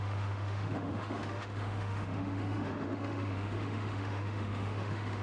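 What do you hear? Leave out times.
Sawmill machinery running.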